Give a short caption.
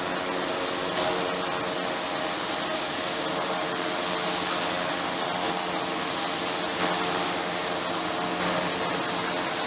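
Twin Huey (Bell 212) helicopter's twin turboshaft engines and rotors running through lift-off and a low hover: a steady high turbine whine over the rotor noise, with many steady engine tones beneath.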